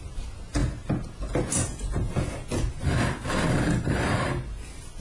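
Hands working on an acrylic 3D printer frame while tensioning its Y-axis belt: a few light clicks and knocks, then a stretch of rubbing and scraping from about two and a half seconds in.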